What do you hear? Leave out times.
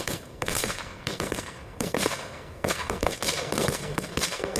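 Crackling ground-fountain firework spraying crackling stars.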